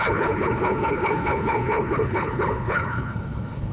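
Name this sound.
dog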